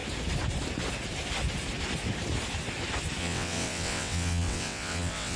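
Wind buffeting the microphone: a continuous rushing noise with irregular low rumbling gusts, and faint distant voices underneath.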